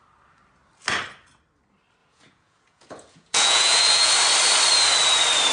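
A single sharp knock about half a second in, then an abrasive chop saw cutting metal for a little over two seconds: a loud, steady grind with a high whine that stops abruptly.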